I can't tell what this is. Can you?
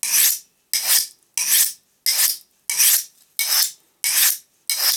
Sound effects > Objects / House appliances
Sharpening a knife with a musat 1
Sharpening a knife with a musat. Recorded in a real kitchen on Tascam Portacapture X8. Please write in the comments where you plan to use this sound. I think this sample deserves five stars in the rating ;-)
ceramics, tool